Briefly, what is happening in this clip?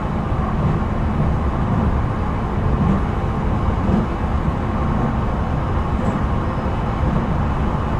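Inside a JR East E721-series electric multiple unit motor car running on the line: a steady rumble of wheels on rail and the car body.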